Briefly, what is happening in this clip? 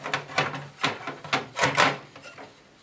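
A hard drive in its metal drive mount being pushed and worked against the metal floor of a computer case.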